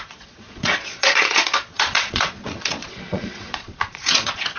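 Plastic clicks and scrapes of a MobiWire Pictor feature phone's back cover being pressed and snapped into place over the battery, a quick run of sharp clicks with rubbing in between.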